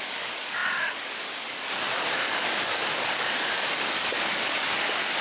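A cauldron of fish soup steaming over a wood fire. From about two seconds in there is a steady, even hiss of heating water and fire. Before that, only a quieter background with a brief high chirp.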